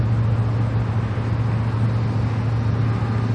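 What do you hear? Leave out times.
Diesel engine of a Railpower genset switcher locomotive running with a steady low drone.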